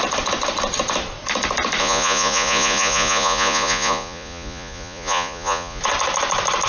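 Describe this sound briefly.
Razer BlackWidow V3 mechanical keyboard with clicky Razer Green switches, its modifier and navigation keys pressed in quick runs of clicks.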